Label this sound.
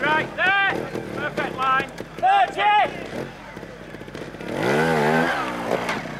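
motorcycle engine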